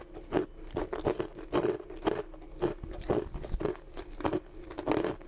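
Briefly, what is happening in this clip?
Frozen ice pieces bitten and crunched close to the microphone, a fast, uneven run of crisp cracks and chews, over a steady low hum.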